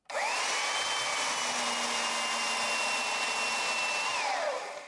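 A Makita belt sander is switched on and spins up with a rising whine. It runs steadily for about four seconds, sanding the end grain of a wooden stool leg, then is switched off and winds down with a falling whine.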